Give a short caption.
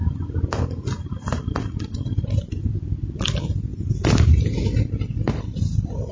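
Scattered clicks and light crunches over a low steady rumble: phone handling noise and footsteps while walking a small dog on a leash.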